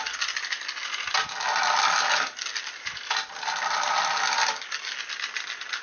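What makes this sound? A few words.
toy car motor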